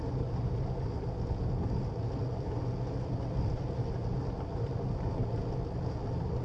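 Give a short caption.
Steady rumble of wind on the microphone and bicycle tyres on asphalt while riding.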